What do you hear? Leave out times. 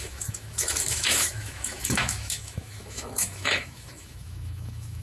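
Footsteps going down a stairway, with irregular scuffs and crunches on gritty steps and debris.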